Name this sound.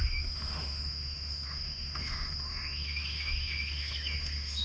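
insects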